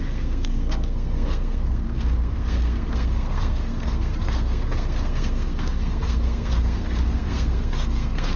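A large fishing boat's engine running steadily, a low rumble with a steady hum, with many short irregular clicks over it.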